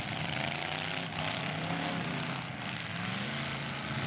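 Engines of several demolition derby cars running and revving at once, a loud, steady din whose pitch drifts up and down.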